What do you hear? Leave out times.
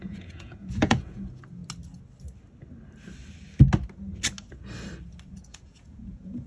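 Clear stamps on an acrylic stamping block being handled and pressed onto card at a craft desk: a few sharp clicks and knocks.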